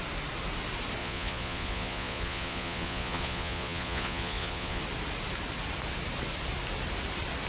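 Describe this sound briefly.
Heavy rain falling on a paved street, a steady hiss.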